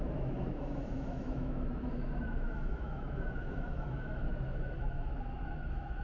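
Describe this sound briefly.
TTC Line 2 subway train pulling into the station and slowing, with a heavy rumble of wheels on rail.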